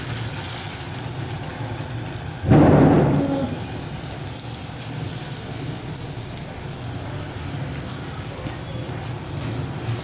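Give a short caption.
A chaat puri deep-frying in hot oil in a metal kadai: a steady crackling sizzle.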